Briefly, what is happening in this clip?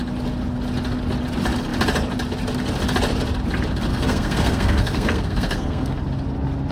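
Alexander Dennis Enviro400 MMC double-decker bus running along the road, heard from inside: a steady engine drone whose note steps down and back up a few times, with rattles from the body.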